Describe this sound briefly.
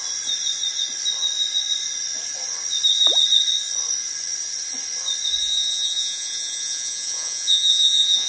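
Steady high-pitched drone of forest insects.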